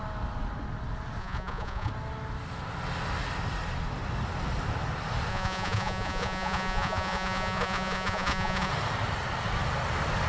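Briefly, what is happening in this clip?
Fendt tractor's diesel engine running steadily under load, pulling a BOS Combo-Dozer leveling scraper through loose ploughed soil.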